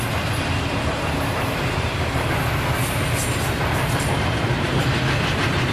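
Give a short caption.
Double-stack intermodal freight train rolling past: steady, loud noise of steel wheels on the rails.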